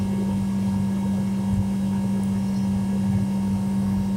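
A steady low hum: one constant tone that holds unchanged throughout, over faint room noise.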